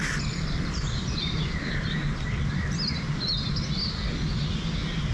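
Small birds singing, short scattered chirps and trills, over a steady low rumble.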